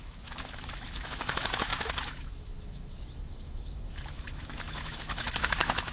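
A duck bathing, splashing and beating its wings rapidly against the water in two bouts with a short pause between, the second bout louder.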